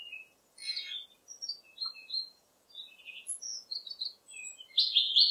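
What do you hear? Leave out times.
Songbirds singing in the wild.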